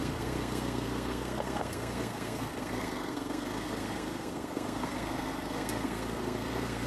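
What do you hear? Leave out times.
Hero Xpulse 200's single-cylinder four-stroke engine running at low revs as the bike is ridden off-road.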